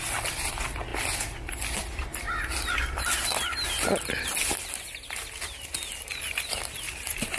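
Footsteps through brush and leaf litter, a run of irregular clicks and rustles. A bird gives short, downward-sliding chirps through the middle stretch and again near the end.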